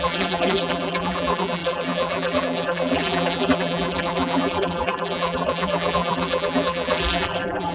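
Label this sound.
starter motor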